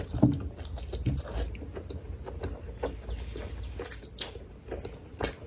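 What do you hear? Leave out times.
Close-up wet chewing and mouth smacking of hand-fed rice and chicken curry, with many irregular sticky clicks and squelches.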